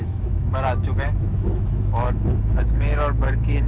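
Steady low rumble of a moving car heard from inside the cabin, with people talking over it in short bursts.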